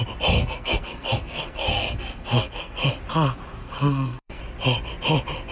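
A person making a string of short, breathy gasping sounds, about two a second, each with a bending pitch.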